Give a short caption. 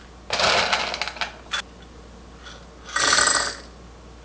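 Several short bursts of rattling clatter with sharp clicks in between, as dried soybeans and the plastic and glass parts of a Joyoung soymilk maker are handled.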